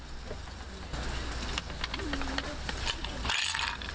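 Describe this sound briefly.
Small clicks, knocks and clinks of a glass mug and a whisky bottle and its cap being handled on a wooden table.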